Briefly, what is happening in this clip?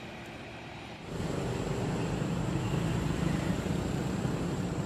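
Outdoor background noise.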